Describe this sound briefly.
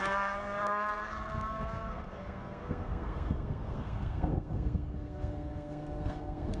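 Several race cars' engines accelerating through a bend one after another, their pitch climbing and dropping with gear changes as each car passes.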